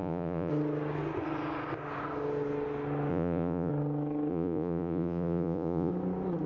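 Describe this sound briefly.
Nissan GT-R R35's twin-turbo V6 engine revving and accelerating, its pitch rising and falling several times.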